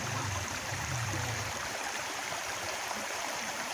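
Shallow rocky stream flowing over stones: a steady, even rush of water.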